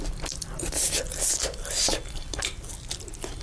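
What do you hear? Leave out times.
Close-up eating sounds: a person chewing sauced chili chicken wings and chow mein, with many small crunches and wet clicks and a few sharper clicks.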